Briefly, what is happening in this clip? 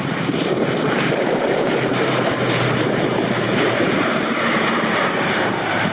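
An ATR 72-600 turboprop airliner's two Pratt & Whitney PW127 engines at takeoff power as it rolls, lifts off and climbs away. There is a steady low propeller hum and a high turbine whine that slowly falls in pitch.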